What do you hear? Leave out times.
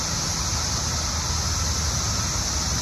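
A steady, high droning chorus of Brood X periodical cicadas, mixed with highway traffic.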